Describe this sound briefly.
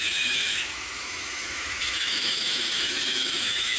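Angle grinder cutting into the steel shell of an LG hermetic compressor, a steady harsh grinding.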